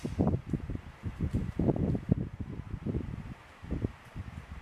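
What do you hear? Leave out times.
Irregular handling noise of hands working at the printer's wiring: rustling, scraping and light knocks.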